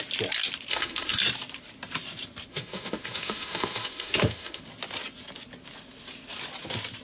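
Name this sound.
cardboard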